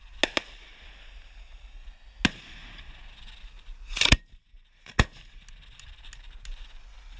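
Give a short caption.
Fireworks display heard from the firing line: sharp bangs of shells launching and bursting in quick, irregular succession, with crackling between them over a low steady rumble.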